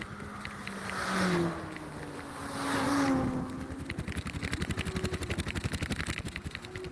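Two road vehicles pass close by one after the other, about one and three seconds in. Each swells up and fades, its pitch falling as it goes by. Under them runs a steady rapid ticking clatter.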